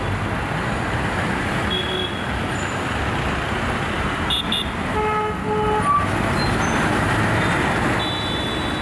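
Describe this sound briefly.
Busy city street traffic: a steady rush of engines and road noise, with short vehicle horn toots here and there.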